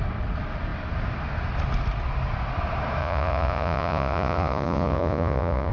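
A car passing on the road, its tyre and engine noise swelling to its loudest about four to five seconds in and then fading, over steady road and wind noise from riding a bicycle.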